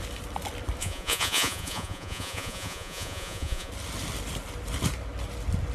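Bubble wrap rustling and crinkling as it is handled and peeled off a doll, with a cluster of sharper crackles about a second in, then softer rustling.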